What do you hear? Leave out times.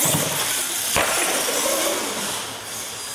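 Radio-controlled monster truck's motor revving in repeated surges, its pitch rising and falling as it accelerates and lets off, with a high whine.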